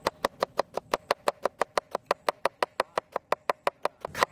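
Kitchen knife finely shredding a half cabbage on a wooden board: rapid, even strokes of about eight a second, each a crisp knock of the blade through the leaves onto the wood, with a brief pause near the end.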